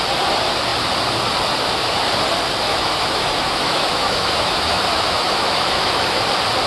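Arcing water jets of a large pool fountain falling and splashing into the pool, a steady, even rushing splash.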